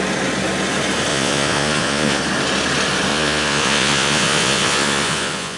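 Inland cargo barge's diesel engine running steadily as it passes close by, a low hum with a broad wash of noise over it, fading out near the end.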